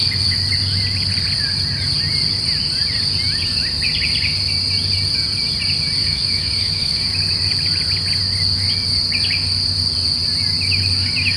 Parterre de grillons et orchestre d'oiseaux au printemps en Chautagne.
France métropolitaine, France, 10 May